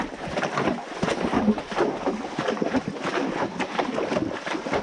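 Horses' hooves splashing and sloshing through a shallow stream, an irregular run of splashes.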